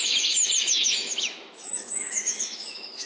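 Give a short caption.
Several songbirds singing and calling over one another, with rapid trills and chirps.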